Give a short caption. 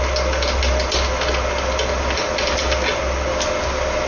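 Scattered light clicks and taps from hands working the mold fan assembly's mounting on a desktop injection molding machine. Under them runs a steady low hum with a faint steady whine from the machine's powered stepper motors.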